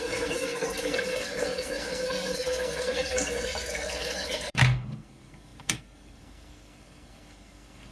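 Kitchen tap running steadily into a stainless steel sink. The rush of water cuts off abruptly with a thump about four seconds in, leaving faint room tone and a single sharp click.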